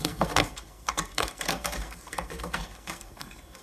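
A cat's claws scratching and scrabbling on a cat tree's sisal-rope post and carpeted platform, a quick irregular run of scratches and light knocks.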